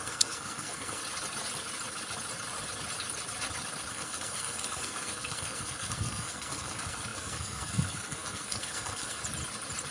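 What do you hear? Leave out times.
Kubota tractor's diesel engine idling steadily while the tractor stands in a flooded paddy.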